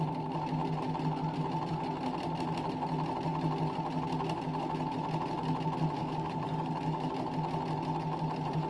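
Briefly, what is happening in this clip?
Domestic sewing machine stitching free-motion embroidery, its needle running steadily and without pause through hooped linen under a free-motion foot.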